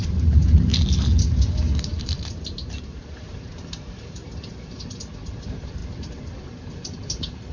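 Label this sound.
water tap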